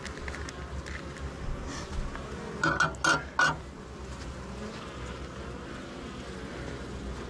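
Honeybees buzzing around an open hive in a steady hum. About three seconds in, four quick sharp knocks: a metal hive tool knocked against the wooden hive.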